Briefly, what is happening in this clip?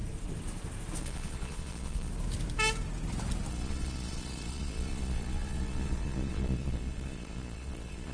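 Auto-rickshaw ride heard from inside: a steady low rumble of the engine and road.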